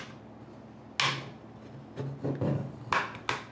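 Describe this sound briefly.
Plastic snap-fit clips of a tablet's back case clicking loose as the case is pried open by hand.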